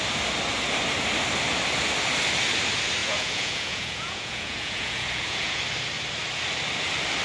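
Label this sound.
wind and surf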